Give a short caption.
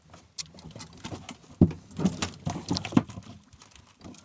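Irregular knocks, clatter and rustling as a person kneels on a small boat's deck and handles a snagged nylon fishing line.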